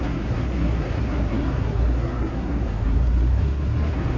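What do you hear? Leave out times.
A bus driving past close by.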